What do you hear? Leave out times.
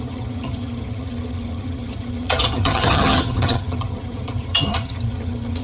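Kitchen handling noises: a few short bursts of clatter and knocking as bottles, utensils and containers are handled at the counter.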